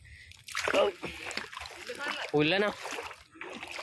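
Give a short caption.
Water splashing and sloshing as people wade through a pond and work a fishing net, with short voices calling out several times over it.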